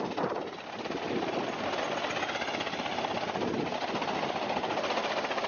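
Go-kart engines running as karts drive round the track, a fast rattling buzz that dips briefly and then holds steady and loud from about a second in.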